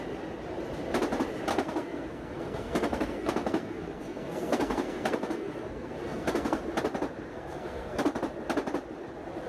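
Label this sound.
passenger train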